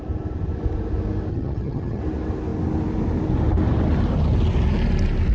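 Wind blowing across the microphone: a rough, low rumble with a faint steady hum beneath it, slowly growing louder over the second half.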